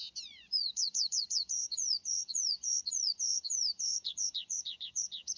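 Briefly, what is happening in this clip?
Male Javan bush lark (branjangan) singing vigorously.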